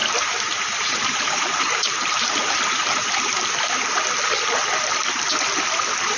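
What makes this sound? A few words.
ambience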